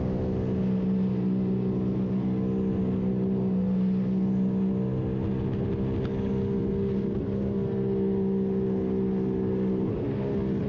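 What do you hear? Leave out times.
2021 Spark Evo personal watercraft running hard on the water: a steady, loud engine drone with rushing spray.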